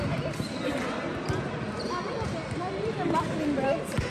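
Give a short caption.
Volleyball being played in a large, echoing sports hall: scattered sharp thuds of the ball being struck and landing.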